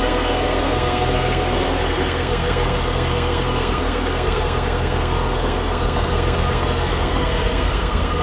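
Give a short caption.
A 2000 Mercedes-Benz S280's 2.8-litre V6 idling after a cold start, heard from the open engine bay.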